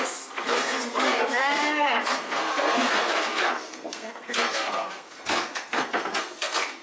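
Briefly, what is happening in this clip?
Metal baking sheets and pans knocking and clattering on a countertop.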